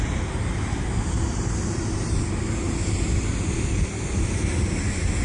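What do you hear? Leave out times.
City street ambience: a tram moving past on street tracks over a steady low traffic rumble.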